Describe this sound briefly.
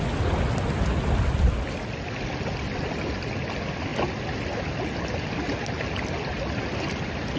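Shallow creek running over rocks: a steady rush of flowing water.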